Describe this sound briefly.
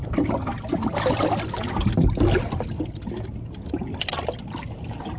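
Water sloshing and splashing in a boat's livewell as hands grab bass out of it, with scattered sharp knocks mixed in.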